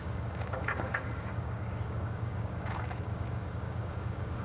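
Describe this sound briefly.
Steady low hum of an idling truck engine. Over it come a few sharp metallic clicks and clacks as the tensioned strap buckles on a trailer's rear tarp curtain are worked loose.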